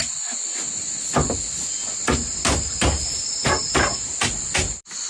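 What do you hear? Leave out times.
Steady high-pitched chorus of insects.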